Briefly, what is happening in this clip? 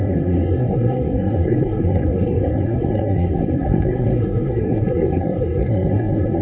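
Jet airliner cabin noise on descent: the steady rush of engine and airflow heard through the cabin wall at the window seat, with a faint steady high whine over it.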